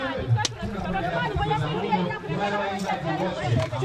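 Several people chatting at once, voices overlapping, with a single brief sharp knock just over half a second in.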